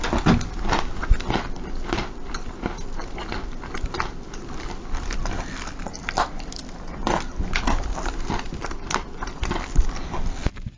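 Crunching and chewing of a chocolate-coated Hershey's cookies 'n' creme dipped pretzel: many crisp crackles one after another, cutting off suddenly near the end.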